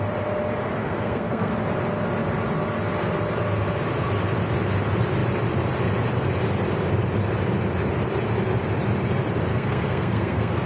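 Heavy freight train hauled by a VR Sr1 electric locomotive rolling slowly past, followed by its long string of covered wagons: a steady rumble of wheels on the rails. A faint steady tone fades out about four seconds in.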